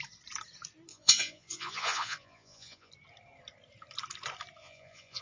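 Water splashing and sloshing in an earthenware pot as cut pieces of freshwater fish are washed by hand, with a sharp clink about a second in.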